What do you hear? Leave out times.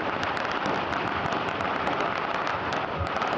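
A pagara, a very long string of red firecrackers laid along the street, burning down in a continuous, dense crackle of rapid bangs without a break.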